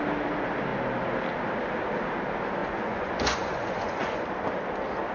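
Railway coaches rolling past and away along the track, a steady rush of wheels on rail, with one sharp clack about three and a half seconds in.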